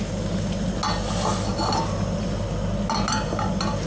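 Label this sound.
frying oil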